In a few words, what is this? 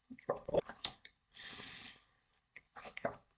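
woman's voice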